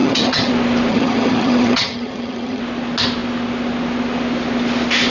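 A steady low hum that cuts off about one and a half seconds in, with a few sharp metallic clicks and knocks from tools being handled at the workbench.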